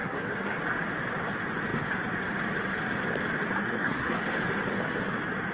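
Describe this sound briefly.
Steady vehicle noise heard from inside a car: an even rumble and hiss without a clear engine note.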